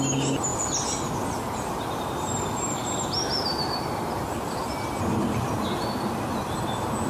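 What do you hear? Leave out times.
Many small birds chirping, with short, quick calls scattered throughout over a steady background hiss of outdoor ambience.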